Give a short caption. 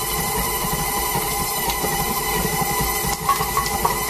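Stand mixer's motor running steadily as its flat beater works thick cookie dough in a stainless steel bowl. A few clicks and knocks as chocolate chips are poured in from a metal cup.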